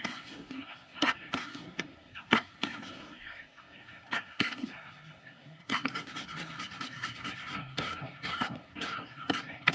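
A spatula stirring a thickening cornstarch and coconut-milk pudding in a wok, scraping the pan and knocking against it at irregular intervals.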